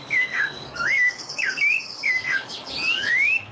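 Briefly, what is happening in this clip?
A caged songbird singing: short chirped phrases repeated again and again.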